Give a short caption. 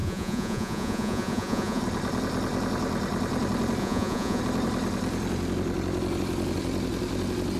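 Yamaha YZF600R Thundercat's inline-four engine idling steadily.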